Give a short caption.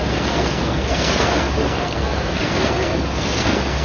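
Boat engine running with a steady low hum, over water rushing and splashing along the hull in repeated surges, with wind on the microphone.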